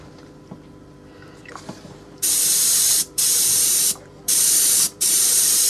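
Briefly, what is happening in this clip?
Airbrush spraying thinned paint in short hissing bursts, switching on and off as the trigger is worked.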